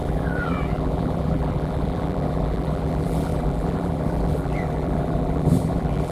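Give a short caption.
Cats meowing faintly.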